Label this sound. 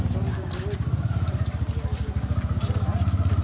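motorcycle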